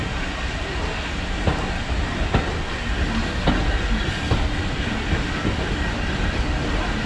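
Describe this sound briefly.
Heritage railway train running along the track: a steady low rumble.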